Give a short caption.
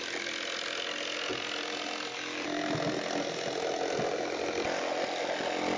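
Jigsaw cutting along a curved line through a thin glued-up wooden surfboard deck skin.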